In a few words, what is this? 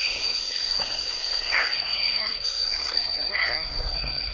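cicada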